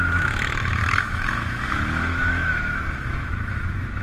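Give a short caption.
Suzuki ATV engine revving up and falling back again and again as the quad is ridden through mud, standing water and slushy snow, with the machine rattling and mud and slush spraying.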